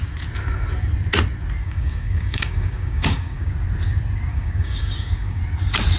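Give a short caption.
A few sharp metallic clicks from handling the pneumatic brake mechanism.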